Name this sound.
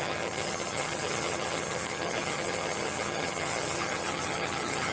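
mist blower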